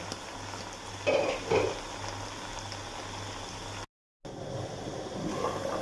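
Wooden spatula scraping and turning cooked pulao rice in a pot over a faint sizzle, with two louder scrapes against the pot about one and one and a half seconds in. After a short break, yakhni broth boiling in the pot.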